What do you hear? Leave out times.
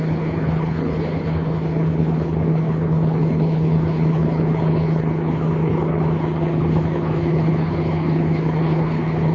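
Steady engine drone from the passing container ship and its tugboat, one deep hum with higher tones above it, growing a little louder as the vessels come abeam.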